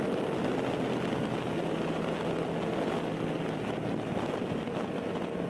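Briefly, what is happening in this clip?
Yamaha MT-07's parallel-twin engine running through an aftermarket tuned exhaust, heard on board while riding: the engine note falls and climbs again with throttle and gear changes through the bends. Wind rush on the microphone runs underneath.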